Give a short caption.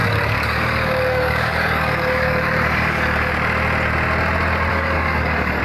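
Diesel tractor engine running loudly and continuously, its pitch wavering and stepping as the revs change.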